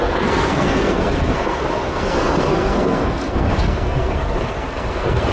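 Wind buffeting the microphone over the wash of a rough sea's waves.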